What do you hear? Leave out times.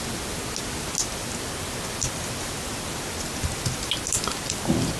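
Small plastic LEGO pieces clicking as they are handled and pressed together: scattered sharp clicks.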